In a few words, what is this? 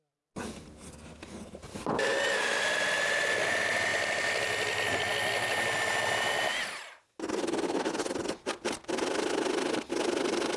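jigsaw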